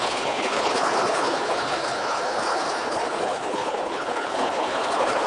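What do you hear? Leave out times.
Hornby OO-gauge Emily model locomotive running on track with its coaches: a steady, quiet whir of the small electric motor and wheels rolling on the rails, with a few faint clicks.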